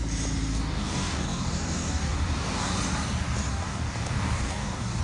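Peugeot car's engine running, heard from inside the cabin: a steady low hum.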